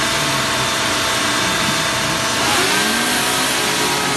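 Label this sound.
hovercraft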